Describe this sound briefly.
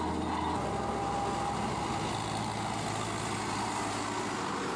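Diesel tractor engines running steadily as they pull loaded trolleys, heard in a string of separate clips.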